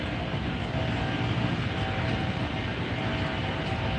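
Steady low rumble of distant engine noise, with a few faint steady tones over it.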